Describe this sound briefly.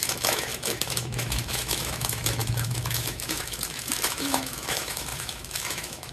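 Packaging crinkling and rustling as a newly arrived item is unwrapped by hand, a continuous run of small crackles.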